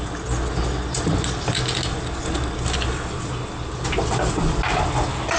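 Light, irregular clicks and taps of a Eurasian red squirrel's claws and a walnut shell on a plastic windowsill as the squirrel takes the nut and scampers off, with the sharpest taps near the end.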